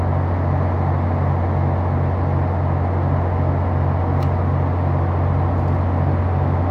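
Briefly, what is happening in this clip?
Diesel freight locomotives, a pair of GE Dash 8s and an EMD Dash 2, approaching under power with a loaded train: a steady low engine drone with an even pulsing beat.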